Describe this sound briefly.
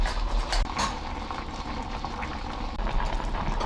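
Pot of spicy red sea bream and radish braise simmering on low heat, the reduced sauce bubbling steadily with scattered small pops.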